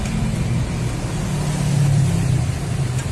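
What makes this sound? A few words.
traffic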